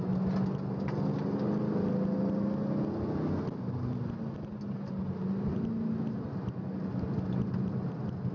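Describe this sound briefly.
4th-generation Camaro Z28's V8 engine driven hard, heard from inside the cabin; the revs climb and drop several times as the car accelerates and slows through the corners.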